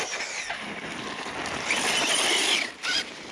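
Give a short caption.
ARRMA Siren 6S 1/10 scale 4WD RC truck driving over snow-covered gravel. Its electric motor gives a high whine that rises and falls in pitch with the throttle, over the rush of tyres.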